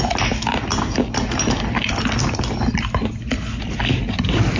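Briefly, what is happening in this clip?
Close-up biting and chewing of dry edible clay: many small crackles throughout.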